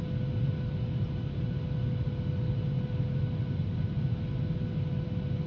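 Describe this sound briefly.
Steady cabin noise inside a Boeing 737 in flight: a constant rush of airflow and engine drone, with a steady hum at a few fixed pitches over it.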